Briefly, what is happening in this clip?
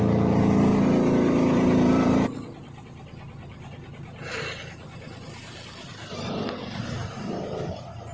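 Heavy truck engine running with a steady drone.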